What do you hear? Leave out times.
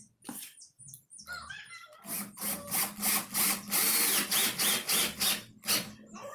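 Cordless drill with a long screwdriver bit driving screws through a door lock's faceplate into the wooden door edge, run in repeated short bursts.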